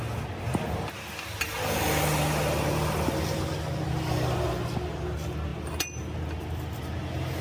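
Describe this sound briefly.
A truck engine running, its speed shifting up and down a few times, with light metallic clicks now and then.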